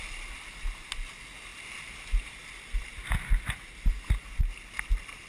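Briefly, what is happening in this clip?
Shallow surf washing up over the sand, with a steady wash of wave and wind noise.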